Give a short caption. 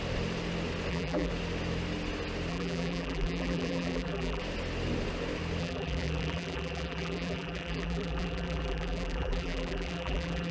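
Steady low hum with several pitched lines.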